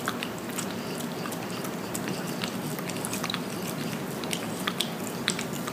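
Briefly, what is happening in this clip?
French bulldog licking and smacking peanut butter, a long irregular run of faint wet tongue-and-lip clicks.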